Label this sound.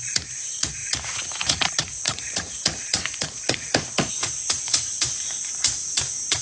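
chopping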